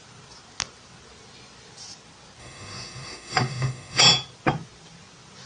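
Light metallic clinks and knocks from handling the rack and pinion mechanism inside a controllable-pitch propeller hub. One faint click comes about a second in, then three sharper ones around four seconds in, the middle one loudest.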